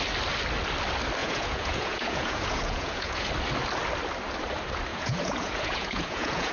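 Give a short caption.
Rushing water of river rapids around a kayak.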